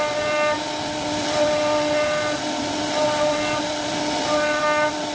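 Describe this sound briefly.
CNC wood-carving router cutting a door panel: the spindle's steady whine over the hiss of the bit in the wood.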